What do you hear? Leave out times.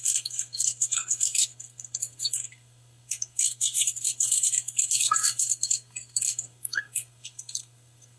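City-rake lock pick being scrubbed in and out of a Brinks 50 mm brass five-pin padlock under tension.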